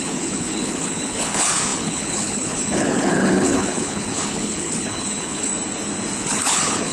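Automatic oil filling and capping machine running: a steady mechanical hum with a thin high whine, a louder swell about three seconds in, and sharp clicks about a second in and again about six seconds in.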